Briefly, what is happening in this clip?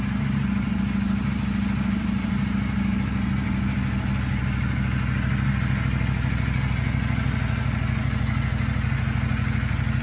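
2020 Ducati Panigale V4S's 1,103 cc V4 engine idling steadily after a cold start.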